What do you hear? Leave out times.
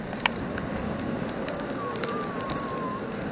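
ACTON Blink Lite V2 electric skateboard rolling over asphalt on its green urethane wheels: a steady rolling rumble with small scattered clicks.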